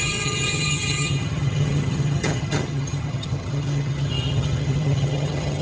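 Street noise: a vehicle horn sounds once for about a second and a half at the start, over a steady low rumble of traffic.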